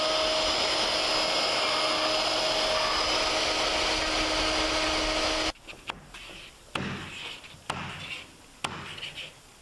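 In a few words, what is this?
router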